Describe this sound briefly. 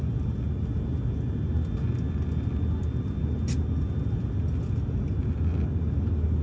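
Cabin noise inside an ATR 72-600 turboprop airliner in flight: the steady low drone and hum of its twin turboprop engines and propellers, with rushing airflow.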